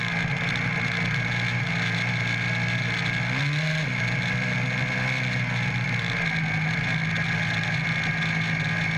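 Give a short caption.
Piranha off-road buggy's engine running under way, its pitch dipping and climbing again several times as the throttle is eased and reapplied, over a steady rush of wind and road noise.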